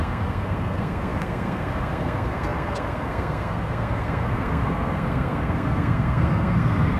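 Jet airliner engines rumbling steadily, with a faint high whine, swelling slightly about five and a half seconds in.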